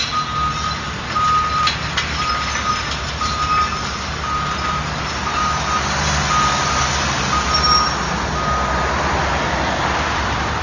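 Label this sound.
truck engine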